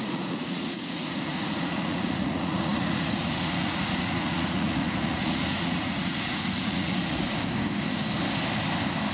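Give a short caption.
New Holland CR7.90 combine harvester running at full work while cutting wheat.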